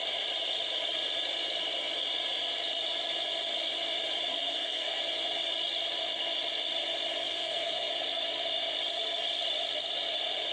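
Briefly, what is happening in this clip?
1970 Chevrolet pickup doing a burnout: the engine held at steady high revs while the tyres spin in place. It comes through as a steady, even noise with little bass.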